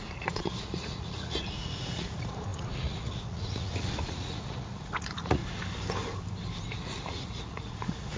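Close-miked chewing of a mouthful of cauliflower-crust pizza: soft wet mouth clicks, with a sharper one about five and a half seconds in, over a steady low hum.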